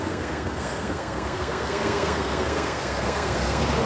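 Freightliner FLD's Cummins N14 diesel engine pulling a loaded flatbed trailer at low speed, a steady low rumble that grows slightly louder, with a faint whine above it.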